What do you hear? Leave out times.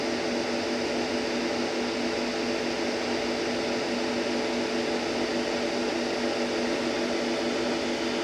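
Steady mechanical hum made of a few low held tones.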